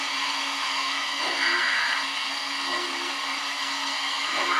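ESU sound decoder and smoke generator of an H0 model BR 78 (Prussian T18) steam locomotive: a steady steam hiss as the model starts off with its cylinder-steam blow-out working. A pulse comes through the hiss about every one and a half seconds.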